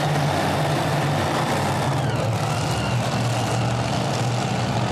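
Four methanol-fuelled, supercharged Keith Black Hemi V8 engines of a modified pulling tractor running steadily at low revs.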